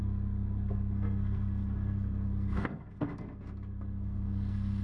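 Rear-loading garbage truck running with a steady low hum while woody brush in its hopper cracks and splinters under the packer. A cluster of sharp cracks comes a little under three seconds in, and the truck's low hum drops off after it.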